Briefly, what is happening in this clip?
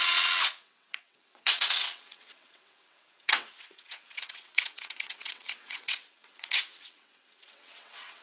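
Small clicks and taps of tools and parts being handled.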